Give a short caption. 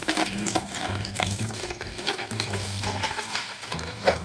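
Iced tea poured from a tall can into a plastic cup.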